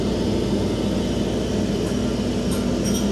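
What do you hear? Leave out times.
Tractor towing a Schmidt trailer street sweeper, its diesel engine and sweeper machinery running with a steady hum as it sweeps up grit sand from the road.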